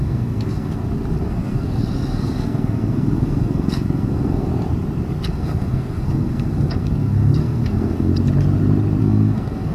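A motor vehicle engine running steadily with a low hum, growing louder about six and a half seconds in and easing near the end. A few light clinks come through, typical of a metal fork against a ceramic bowl.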